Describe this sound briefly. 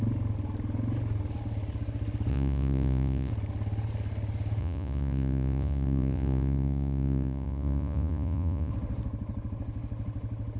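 Yamaha TW200's single-cylinder four-stroke engine running as the motorcycle rides a dirt trail, heard from the handlebars.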